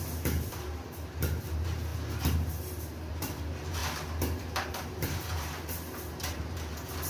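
Galvanized wire mesh clicking and ticking as the wires of a basket are bent and handled by hand, irregular light clicks about one or two a second, over a steady low hum.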